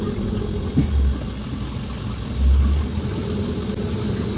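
Gas water heater burner running after being lit: a steady low rumble with hiss, a click about a second in, and two short deeper rumbles.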